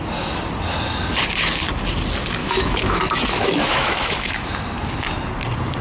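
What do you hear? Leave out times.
Wind rumbling on the microphone.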